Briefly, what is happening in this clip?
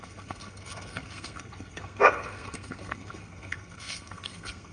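Stray dogs crowding round at feeding time.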